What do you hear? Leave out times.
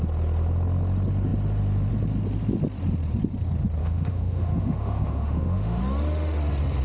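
Four-wheel-drive vehicle's engine running with a steady low hum.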